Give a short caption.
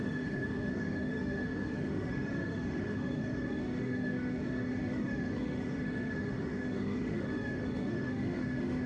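Airbus A330 jet engines and airflow heard from inside the cabin during the climb after takeoff: a loud, steady noise with a steady high whine and a low hum.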